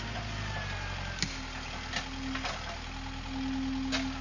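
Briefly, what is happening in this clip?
A heavy engine running steadily at a constant speed.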